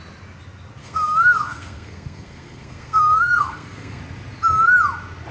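Asian koel (koyal) calling: three short whistled notes, each rising then dropping in pitch, about one and a half to two seconds apart.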